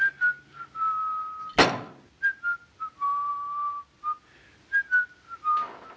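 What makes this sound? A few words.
whistling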